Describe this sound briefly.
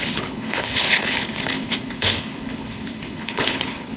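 Hands counting through a stack of Jamaican banknotes and stuffing them into a cash envelope: papery rustling and crinkling with many quick flicks and snaps.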